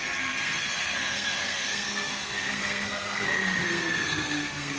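Handheld electric rotary car polisher running as it buffs a car's painted door and mirror, a steady motor whine whose pitch wavers and sags a little partway through.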